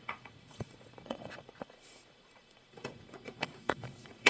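Light handling noise of small plastic toys being moved about: scattered small clicks and taps, with a louder cluster near the end.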